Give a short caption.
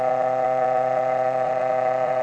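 Homemade pulse motor running at low speed, giving a steady pitched whine with many overtones.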